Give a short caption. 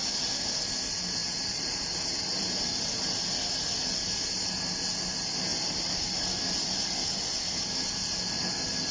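Band saw running with its blade cutting a curve through a block of rosewood: a steady, continuous hiss.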